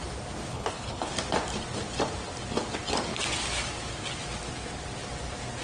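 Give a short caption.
Light handling sounds of a 3D-printed plastic sword handle on an umbrella shaft being turned.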